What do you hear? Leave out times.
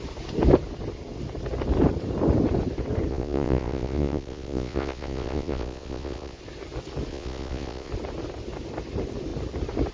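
Wind buffeting the microphone over outdoor city street ambience.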